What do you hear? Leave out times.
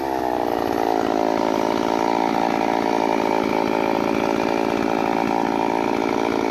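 Two-stroke chainsaw cutting acacia branches, run at full throttle in about six bursts with brief dips in engine speed between them.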